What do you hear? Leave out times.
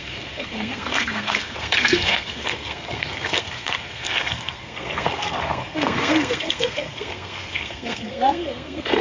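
Laundry being hand-washed in a plastic basin of water: irregular splashing and sloshing as the clothes are scrubbed and dunked. Indistinct voices come and go.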